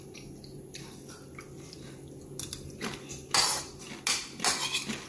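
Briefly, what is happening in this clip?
A metal fork and spoon click and scrape against a plastic bowl in irregular bursts while noodles are eaten, with chewing between the clicks.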